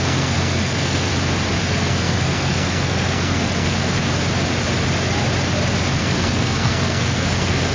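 Heavy rain pouring down, a loud, dense, steady hiss, with a steady low hum underneath from the standing 115-series electric train.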